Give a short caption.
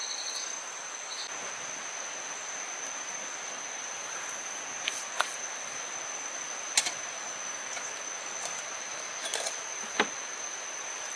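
Forest insects droning: one steady high-pitched whine over an even hiss.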